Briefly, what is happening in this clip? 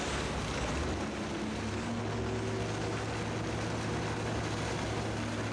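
Heavy crane and site machinery running continuously while a muck skip tips broken rock onto a spoil pile.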